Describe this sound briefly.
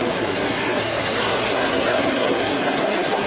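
Freight train cars (boxcars, tank cars and autoracks) rolling past close by: a loud, steady rumble and clatter of steel wheels on the rails.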